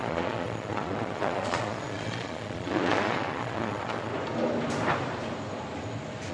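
Board-stacking machine at work: steady mechanical running noise with a few sharp knocks and clatter as its arms handle a stack of short wooden boards, and a louder rush about halfway through.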